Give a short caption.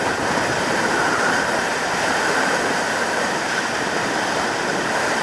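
Steady wind rush over the microphone of a 2003 Yamaha YZF600R Thundercat sport bike riding at motorway speed.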